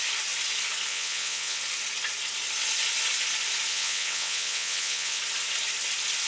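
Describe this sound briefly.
Floured chicken wings deep-frying in oil in a cast iron Dutch oven: a steady, loud sizzle and crackle of oil that the cook says has got too hot.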